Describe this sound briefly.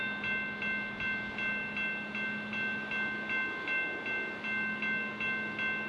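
Railroad grade-crossing warning bell ringing continuously in a quick, even rhythm. Under it a diesel locomotive's engine drones.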